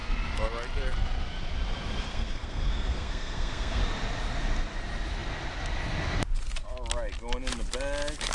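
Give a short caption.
A jet airliner flying low overhead on its approach to land.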